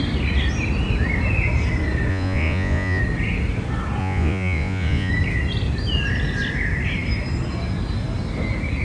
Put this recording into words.
Recorded with two DPA 4061 Omni directional microphones in a binaural setup/format. Preferably listen with a decent pair of headphones. Easy and fairly calm evening in village on the outskirts of Amsterdam.